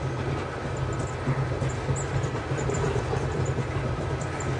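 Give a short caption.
Loaded coal hopper cars of a freight train rolling past slowly up a grade, wheels clicking over the rail joints with a faint steady wheel squeal.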